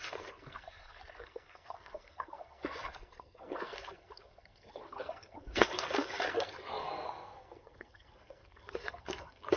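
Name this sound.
water splashing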